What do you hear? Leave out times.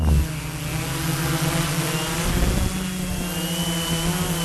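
ArduCopter multirotor's electric motors and propellers buzzing in flight, heard from a camera on the frame. The pitch wavers up and down as the motor speeds change. Several loud rushes of wind noise hit the microphone.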